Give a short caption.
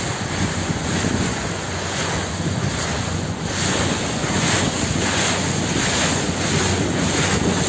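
Wind rushing over the microphone on the deck of a moving river tram, over the steady rumble of the boat and the water along its hull.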